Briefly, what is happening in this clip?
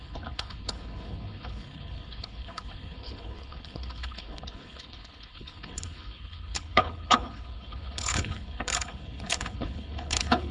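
Metal clinks and taps of nuts and cable lugs being handled on a hybrid inverter's high-voltage terminals.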